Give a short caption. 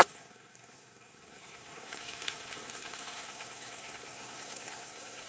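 A small engine idles with a rapid, even beat.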